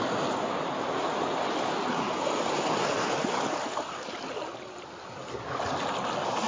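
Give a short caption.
Ocean surf washing over the shallows.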